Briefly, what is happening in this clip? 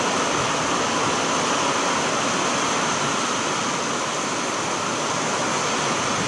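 Heavy rain pouring down steadily on a paved street, a constant loud hiss of falling rain and running water.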